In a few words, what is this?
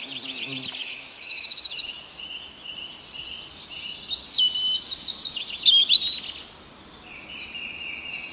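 songbird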